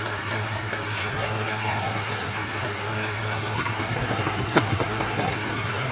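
A steady low hum under a noisy hiss, with a few light clicks about four and a half seconds in.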